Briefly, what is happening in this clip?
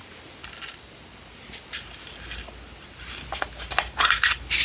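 Small plastic sequins and confetti shapes being tipped from a dish onto slime in a glass baking dish: scattered light rattling and ticking in a few clusters.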